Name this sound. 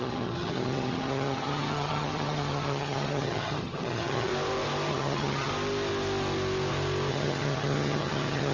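truck engine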